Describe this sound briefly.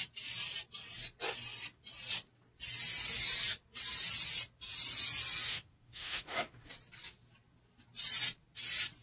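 Aerosol spray can of vinyl and fabric paint hissing in short passes.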